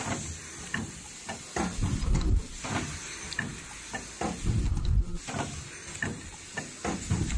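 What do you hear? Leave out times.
Richpeace automatic KN95 mask production line running.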